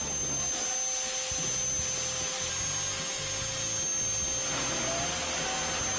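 A 110 mm, 6.5 hp electric ducted fan on a 12S battery running steadily at high power: a loud, even rush of air with a steady high-pitched whine from the fan.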